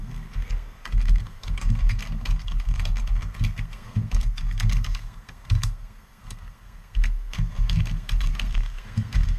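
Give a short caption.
Typing on a computer keyboard: quick irregular keystrokes in bursts.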